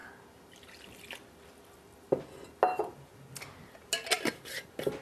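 Kitchenware clinking as batter ingredients are measured into a stainless steel mixing bowl: two separate sharp clinks, the second with a short ring, followed near the end by a quick cluster of clicks and knocks.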